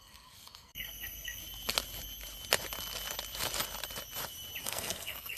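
Footsteps and rustling in forest leaf litter, with a bird chirping in quick groups of three and a steady high insect drone, all coming in abruptly about a second in after near quiet.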